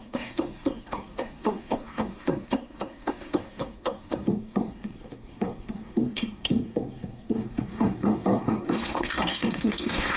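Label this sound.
frying onions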